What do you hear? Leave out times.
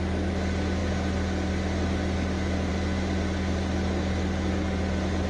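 Bobcat skid-steer loader's engine running at a steady, unchanging speed, a loud, even low drone.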